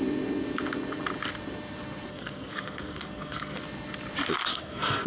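Plastic 5x5 Rubik's cube being turned by hand: its layers click and clack in short, irregular bursts, with a louder burst about four seconds in.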